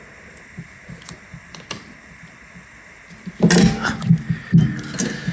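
Small hard clicks and clatter of phone parts and repair tools being handled on a workbench: a few faint taps, then a denser run of clicks and knocks from about three and a half seconds in, with a sharp knock just before the end.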